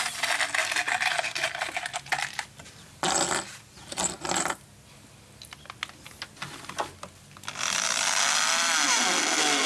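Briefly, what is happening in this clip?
Cordless drill-driver driving screws through a 15-inch speaker driver's frame into a subwoofer cabinet.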